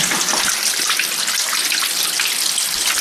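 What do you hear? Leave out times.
Spring water dripping and trickling from the rock of a small cave, with many separate drops over a steady trickle.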